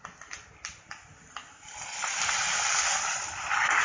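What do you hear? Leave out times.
Hot coconut-oil tempering of mustard seeds, shallots, dry red chillies and curry leaves poured into a coconut-milk prawn curry, sizzling as the oil hits the liquid. A few faint clicks come first.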